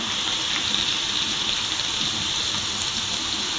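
Gram-flour-coated potato fries deep-frying in a pan of hot oil, giving a steady sizzling hiss.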